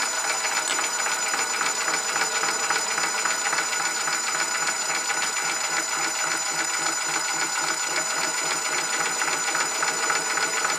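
Metal lathe running at low speed, its spindle and chuck turning with a steady mechanical whir and a fast fine rattle, while a piston casting is pushed true against a copper pad in the toolpost.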